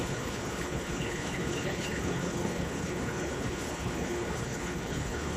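Steady hum and hiss of a standing Taiwan Railway EMU3000 electric multiple unit, its on-board equipment running, with a faint constant tone in the hum.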